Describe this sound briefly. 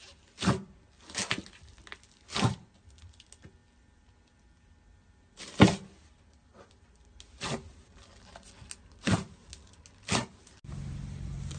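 Hands working slime: sparse sharp pops and clicks as a hand presses thick fluffy slime.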